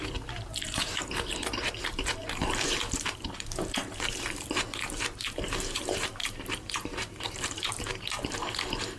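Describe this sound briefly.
Close-up mouth sounds of eating by hand: wet chewing and lip smacking on mouthfuls of curry-soaked rice and chicken, many short clicks, with fingers squishing through the oily rice on the plate.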